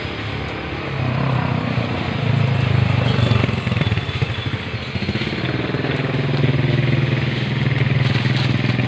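A small engine running steadily, getting louder about one and a half seconds in and staying at a steady pitch.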